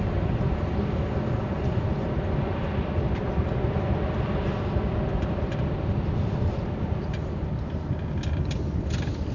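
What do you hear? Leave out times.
Passing cruise ship's machinery: a steady low drone with a humming tone over it, carried across the water.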